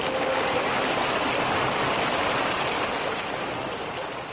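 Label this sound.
stream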